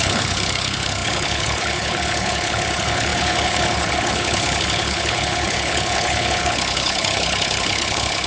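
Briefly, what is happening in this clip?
Massey Ferguson 5245 tractor's three-cylinder diesel engine running steadily under load, driving a Dashmesh paddy thresher through its PTO, with the thresher's spinning drum adding a steady whine over the engine's drone.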